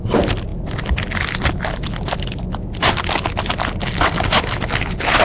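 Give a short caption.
A trading-card pack's foil wrapper being torn open and crinkled by hand.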